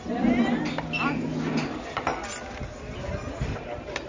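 Crowded restaurant chatter with a few sharp clinks of plates and cutlery in the second half, as dishes of food are brought to the table.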